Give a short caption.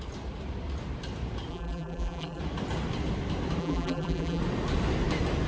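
New York City subway train approaching on an elevated steel track.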